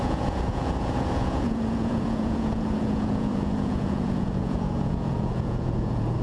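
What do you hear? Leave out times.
2012 Polaris RZR 4 900 XP's parallel-twin engine running through a full race exhaust under way.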